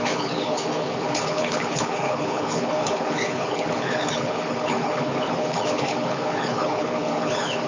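Pencil scratching on drawing paper over a steady electrical hum, with a few small high squeaks and light taps.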